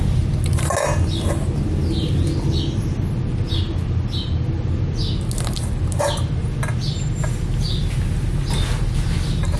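Mexican beaded lizard feeding from a stainless steel bowl: its jaws and the prey knock against the metal, with a sharp clink about half a second in and a smaller one about six seconds in, and soft wet mouth noises between, over a steady low hum.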